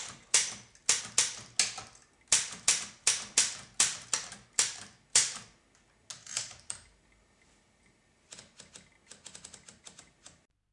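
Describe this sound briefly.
Manual typewriter being typed on.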